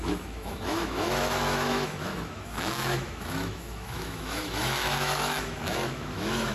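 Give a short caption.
Son-uva Digger monster truck's supercharged methanol-burning V8 revving hard again and again.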